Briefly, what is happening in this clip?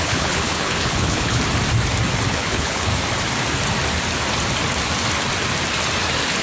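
Steady rain falling.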